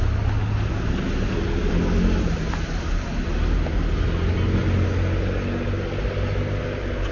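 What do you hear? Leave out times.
Street traffic: cars passing with a steady low rumble.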